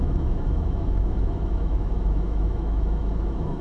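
Steady low rumble of a car driving, engine and road noise heard from inside the cabin, with a short click right at the start.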